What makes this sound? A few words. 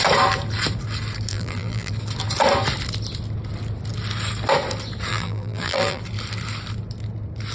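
tortoise shell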